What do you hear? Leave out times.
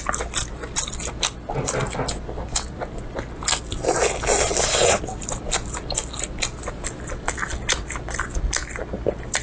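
Close-miked eating of a sauce-glazed food: a steady run of wet mouth clicks and smacks from chewing.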